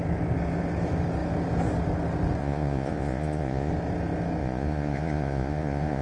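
Boat engine running steadily, a low, even hum with no change in pitch.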